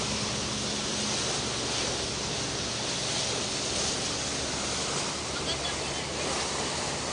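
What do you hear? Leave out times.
Boat under way: a steady low engine hum under the rushing water of the wake along the hull and wind on the microphone.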